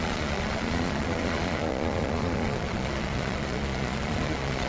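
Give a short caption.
Tractor and pull-type one-row forage harvester running steadily while chopping standing corn: a continuous engine and machinery drone with a mix of hum and rushing noise.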